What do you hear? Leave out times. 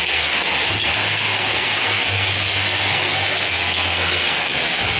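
Steady hiss of rain, with an Epson L360 inkjet printer printing underneath it: the print head carriage shuttles back and forth as the paper feeds through, with a low motor hum that shifts in pitch and a few light clicks.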